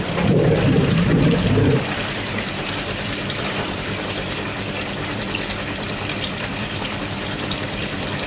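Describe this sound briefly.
Steady trickle of water from a wall spout pouring into a small swimming pool.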